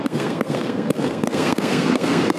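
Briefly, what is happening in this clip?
Miracle Fireworks M5085 Gender Reveal Party, a 35-shot 500 g consumer fireworks cake, firing in rapid succession. A continuous dense crackle is punctuated by many sharp cracks and pops from the shots and their bursts.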